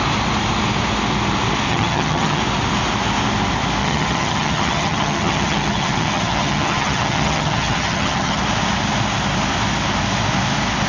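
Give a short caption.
Combine harvester running as it harvests grain: a steady drone of engine and threshing machinery.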